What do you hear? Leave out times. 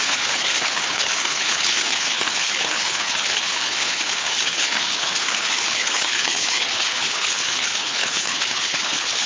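Heavy rain falling steadily on an umbrella overhead and on a swollen river, heard as one even hiss.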